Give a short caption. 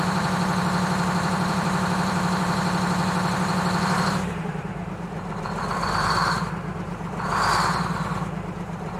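The bus's Detroit Diesel 6-71 two-stroke diesel running steadily at one speed.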